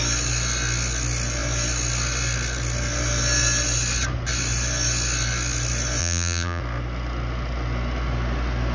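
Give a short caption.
Electric piston-ring gap grinder running.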